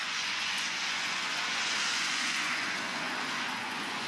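A steady rushing noise with a faint low hum, swelling a little around the middle and easing off again.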